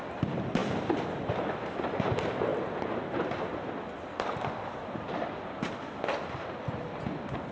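Firecrackers and fireworks going off around the city: frequent, irregular sharp bangs over a steady background of city noise.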